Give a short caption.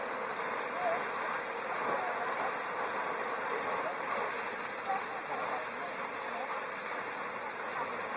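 Geyser fountain's tall water jet shooting up and falling back, a steady rushing, splashing noise of falling water that stays even throughout.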